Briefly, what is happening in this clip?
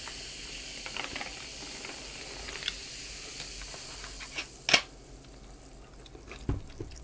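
Close-miked chewing and crunching of crispy fried chicken.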